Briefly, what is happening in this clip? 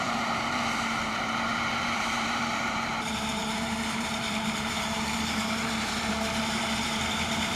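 Claas Jaguar forage harvester running steadily at working load while chopping maize, a continuous machine drone with a steady hum.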